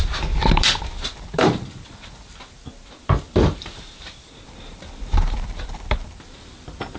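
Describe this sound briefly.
Irregular knocks, clunks and low thumps of someone moving through a small wooden cabin and opening a door to go out.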